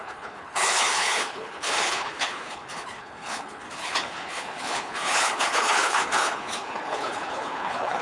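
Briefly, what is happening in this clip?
Freight train of covered hopper cars rolling past close by.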